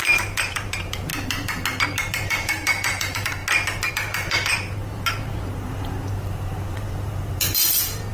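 A metal spoon clicking rapidly against a small glass bowl as yogurt is stirred smooth, about seven taps a second. The tapping stops about five seconds in, followed by one more tap and, near the end, a short louder scrape.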